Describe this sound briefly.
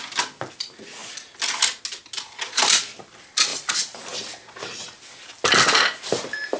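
PowerBlock adjustable dumbbells being adjusted and handled: irregular sharp metallic clicks and clacks from the selector pins and nested weight plates.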